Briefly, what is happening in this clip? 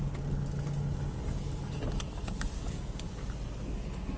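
Car cabin noise while driving: a steady low engine and road rumble, with a few faint clicks.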